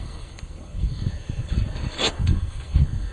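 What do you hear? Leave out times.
Metal fence gate being opened and passed through.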